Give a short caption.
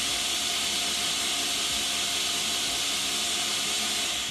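Countertop blender running steadily at high speed, puréeing chopped fresh herbs, scallions and peppers with a little water into green seasoning.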